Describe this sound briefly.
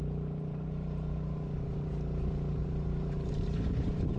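A motor running steadily at one pitch.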